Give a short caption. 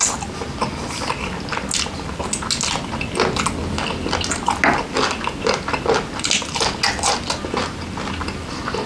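Close-miked chewing of sambal-smothered grilled chicken: wet smacking and clicking mouth sounds.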